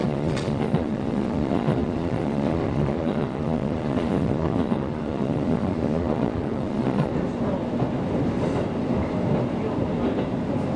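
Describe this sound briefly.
KiHa 200 diesel railcar running at steady speed, heard from inside the passenger cabin: a steady rumble of wheels on rail with a low hum and faint clicks now and then.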